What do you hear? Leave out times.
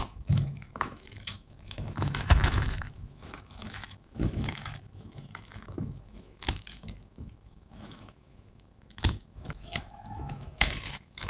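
Dry soap cubes and thin soap plates crunching and crumbling between fingers: irregular crackles with sharp snaps, and handfuls of loose soap chips rustling.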